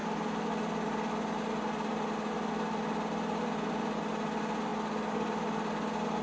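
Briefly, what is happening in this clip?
Film projector running with a steady, unchanging mechanical whir and hum.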